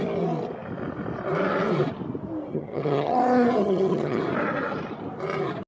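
Lion roaring in a series of calls, each lasting a second or less, that stops suddenly near the end.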